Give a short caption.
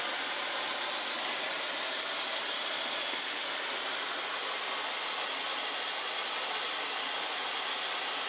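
Homemade turbojet built from a Volvo TD04HL-13G turbocharger, running steadily: an even rush of jet noise with a strong high hiss.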